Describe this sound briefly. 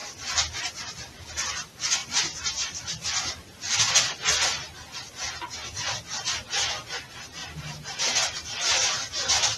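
Paint roller rubbing latex paint onto a fibrous molded hood insulation pad.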